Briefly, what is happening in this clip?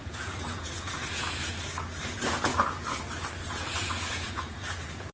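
Scratching and rustling from a battery-powered cat toy's wand sweeping under its fabric cover, over a low steady hum.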